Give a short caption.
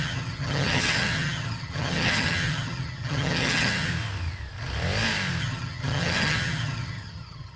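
Honda VTR1000 90-degree V-twin motorcycle engine idling steadily.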